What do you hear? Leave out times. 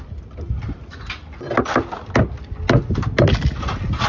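Slater's hammer chopping the edge of a thick roofing slate held over a steel stake.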